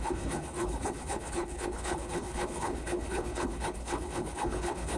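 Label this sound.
hand saw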